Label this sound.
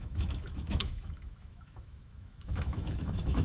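wind, boat trolley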